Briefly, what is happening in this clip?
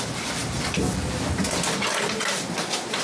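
A few scattered light clicks and taps, as of small objects being handled, over a low background hum.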